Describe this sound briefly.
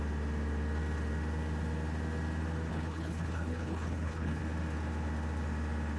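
Small truck's engine running at a steady pace while driving, heard from inside the cab: a constant low drone that holds one pitch throughout.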